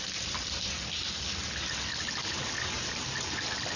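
Running water with hands washing in it: a steady trickle broken by small irregular splashes.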